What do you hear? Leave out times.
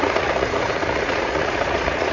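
The exposed engine of a stripped-down Foden OG lorry chassis running.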